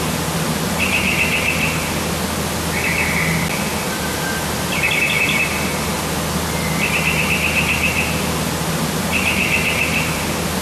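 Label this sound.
bird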